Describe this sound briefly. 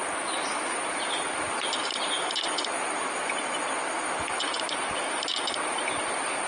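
Forest ambience: a steady high-pitched insect drone, like cicadas or crickets, over an even hiss.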